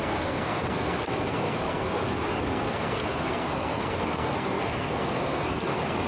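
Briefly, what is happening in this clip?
Fast-flowing river in high water, rushing steadily.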